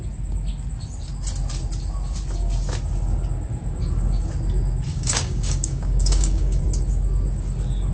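Short scraping and rustling sounds from a long knife working at the bark of a thick old bougainvillea trunk, the sharpest about five and six seconds in, over a low steady rumble.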